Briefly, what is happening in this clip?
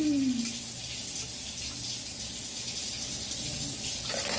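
Steady hiss of water running from a tap.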